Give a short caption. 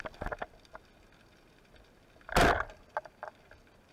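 Underwater handling noise from a speargun and its spear shaft.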